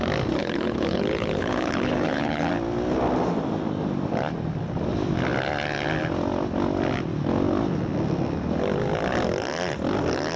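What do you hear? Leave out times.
Motocross bike engine heard from onboard the bike, revving up and down again and again through throttle and gear changes, with wind noise on the microphone.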